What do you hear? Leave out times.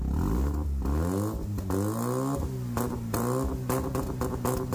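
Mazda RX-7's rotary engine revved through a dual-tip aftermarket exhaust. The pitch climbs and drops back.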